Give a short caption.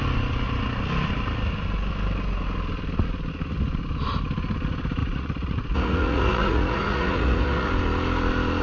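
Yamaha WR single-cylinder four-stroke dirt bike engine revving up and down as it is ridden over a sandy, rutted trail, with wind on the microphone.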